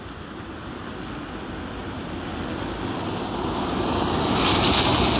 Sound effects > Vehicles
A car passing by in Hervanta, Tampere. Recorded with Samsung phone.
car, engine, vehicle